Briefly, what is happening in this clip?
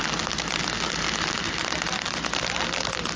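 Rain pattering, a dense, even crackle of drops.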